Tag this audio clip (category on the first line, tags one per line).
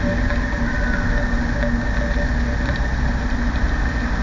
Soundscapes > Nature
data-to-sound
field-recording
weather-data